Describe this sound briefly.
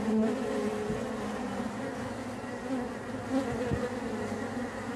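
Honey bees buzzing while they lap up spilled honey from a board. It is a steady hum with a few brief louder swells that waver in pitch.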